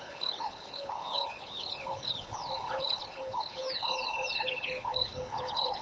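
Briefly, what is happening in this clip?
A dense chorus of calling animals. Several different calls repeat and overlap.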